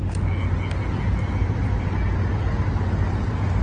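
Steady low hum of a distant engine, with a few faint clicks in the first second or so.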